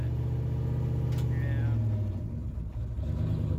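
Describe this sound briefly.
Turbocharged 351 Windsor V8 of a 1995 Ford Mustang heard from inside the cabin while driving.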